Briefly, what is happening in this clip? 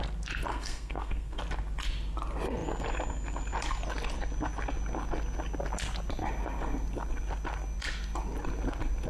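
Close-up eating sounds of someone biting and chewing soft boiled dumplings, full of short clicks and smacks, over a steady low hum.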